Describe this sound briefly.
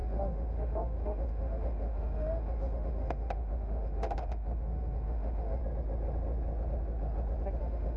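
Citroën C2 R2 rally car's 1.6-litre four-cylinder engine idling.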